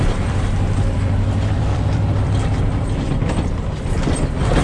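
A motor vehicle's engine running steadily, with a low hum, and rattling clicks and knocks joining in from about three seconds in.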